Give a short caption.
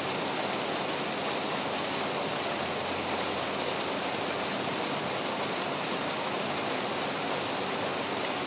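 Heavy rain on a moving car's body and glass and its tyres on the streaming-wet expressway, a dense steady rushing noise heard inside the cabin, with a low steady hum from the engine and road beneath it.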